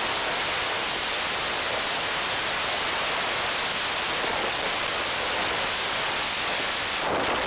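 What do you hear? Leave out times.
Loud, steady rushing noise of strong wind and a rough sea breaking against a ferry at sea.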